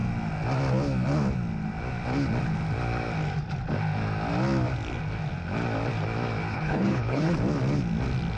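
Off-road racing motorcycle engine revving up and down over and over, its pitch rising and falling about once a second as the throttle opens and closes.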